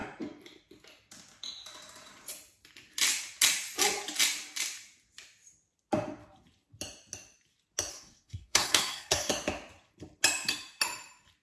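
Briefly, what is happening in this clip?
A hand-twisted pepper mill grinding black pepper in a run of grinding strokes.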